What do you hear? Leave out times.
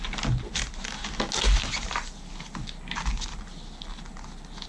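Paper instruction booklets rustling as they are handled and pulled out from under a foam case insert: irregular crinkles.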